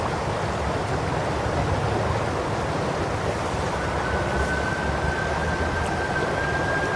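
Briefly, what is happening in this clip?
Shallow river flowing over a gravel and stone bed: a steady babble of running water.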